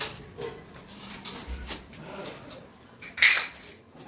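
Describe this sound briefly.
Hand broom sweeping a floor: a series of short, irregular brushy strokes.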